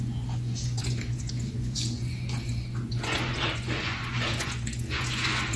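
Soft wet squishing and rustling as a hand handles a gutted striped bass wrapped in a cloth towel, busiest in the second half, over a steady low hum.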